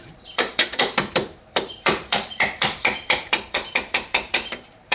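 Hammer striking a chisel held against a steel pinch bolt to drive it out of the control-arm mount on a car's front steering knuckle: rapid metallic blows, about four to five a second, each with a short ring.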